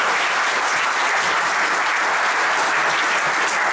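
A conference audience applauding steadily at the end of a talk.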